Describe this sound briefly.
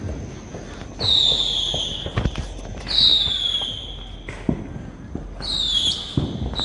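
Fireworks going off around a neighbourhood: scattered sharp firecracker bangs.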